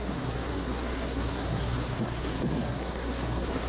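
Steady open-air ambience of a stadium crowd heard through the sound system, with a constant low hum. A faint voice or two can be heard briefly about two seconds in.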